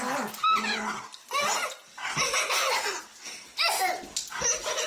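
Young children shrieking and laughing in rough play, with a Doberman's excited vocalising mixed in.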